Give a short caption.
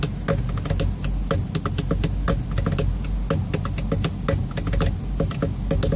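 Fingers drumming on a plastic milk bottle as a hand drum: quick, rhythmic taps and slaps kept up without a break, over a steady low rumble.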